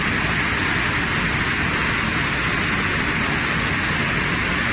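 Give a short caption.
Fried-snack production line machinery running steadily: a continuous hiss with a low rumble and no distinct knocks or changes.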